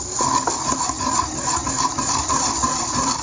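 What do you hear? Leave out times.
Wire balloon whisk beating cake batter by hand in a bowl.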